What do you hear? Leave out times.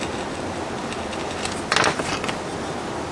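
Cut pieces of leather handled and set down on a wooden workbench.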